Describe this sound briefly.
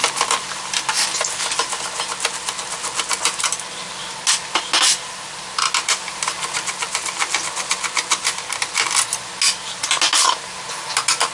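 Irregular small clicks, taps and clatter of hands and a screwdriver handling the plastic and metal parts and circuit board of a laser printer being taken apart.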